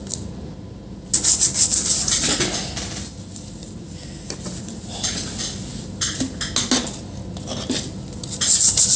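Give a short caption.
Small screwdriver and loose metal parts clicking and tapping against a laptop motherboard as the heatsink screws are undone and the heatsink is lifted off.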